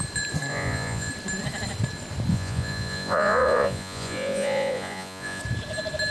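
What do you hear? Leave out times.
A flock of sheep bleating.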